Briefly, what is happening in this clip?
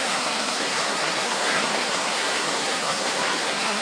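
Steady rush of a forest waterfall and the creek pouring over rocks below it, an even unbroken noise.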